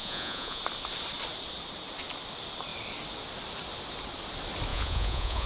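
Steady high-pitched insect chorus in tropical forest, with a few faint clicks. A low rumble builds near the end.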